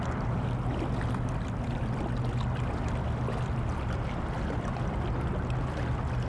Soundscapes > Nature
waterfront rocky seashore waves close
Calm sea waves crashing on big rocks. Distant big sandy beach waves can be heard on the left. Deep humming from a big ship of some kind far away can be heard on the right. Recorded on Zoom H2e, with 120° pick-up pattern.
close, rocks, sea, seaside, shore, waves